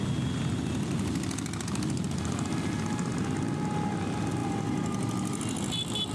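Several motorcycle engines running as a parade of bikes and a trike pass at low speed. Near the end there are three short high beeps.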